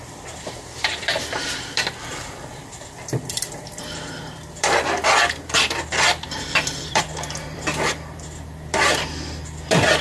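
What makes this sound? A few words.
spoon and pot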